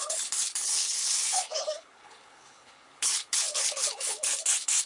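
Aerosol cans of Silly String spraying: one long hissing spray lasting about a second and a half, then a run of short squirts at about four a second. A girl squeals between the sprays.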